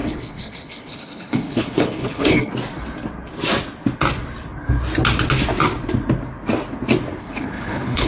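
Hands working a moulded heater box cover against a Holden WB firewall while lining up the heater pipes through their grommets: irregular knocks, clicks and scraping of the housing, with a cluster of sharper knocks about halfway through.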